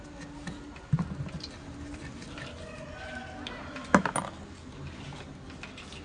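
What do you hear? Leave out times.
Scattered clicks, taps and knocks of metal tools and parts being handled during a workshop repair.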